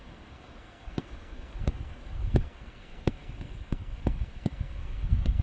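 Wind gusting on the microphone as a low rumble, with a run of sharp, irregularly spaced clicks.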